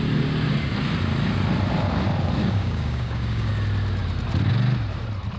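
Polaris quad bike engines running as the quads drive through woodland. One comes close and passes by, and its engine is loudest about four and a half seconds in.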